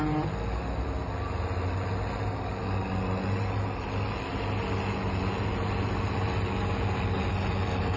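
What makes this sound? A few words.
tractor engine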